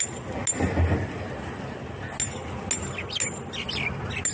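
Sharp metal-on-metal clinks, about six at irregular intervals, each with a brief high ring, from work on a steel reinforcement-bar mesh.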